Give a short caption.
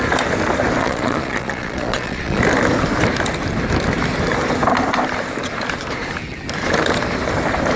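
Specialized Enduro mountain bike descending a dirt trail at speed: tyres rolling on dirt and the bike rattling, with irregular knocks and clatters over the bumps.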